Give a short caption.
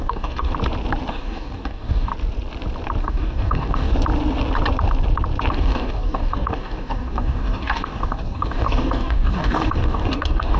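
Mountain bikes riding down a dirt singletrack: tyres running over dirt and the bike and camera mount rattling with many rapid clicks, over a low wind rumble on the microphone.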